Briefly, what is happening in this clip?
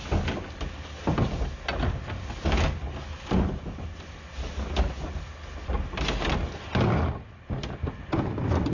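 Rear-loading garbage truck at work: the diesel engine rumbles and rises and falls in pitch with a whine as the packer runs, while plastic carts knock and bang against the hopper.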